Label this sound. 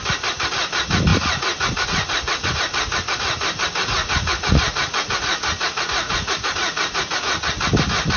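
starter motor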